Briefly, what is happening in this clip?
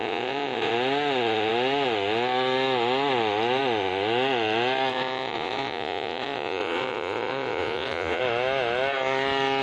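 Stihl two-stroke chainsaw at full throttle, ripping a log lengthwise into beams. The engine runs continuously.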